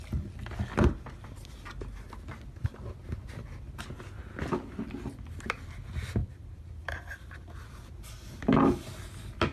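Handling noise from a plastic clamp meter and a charging cable: scattered light clicks, taps and rubbing. There is a sharp click about a second in and louder knocks near the end.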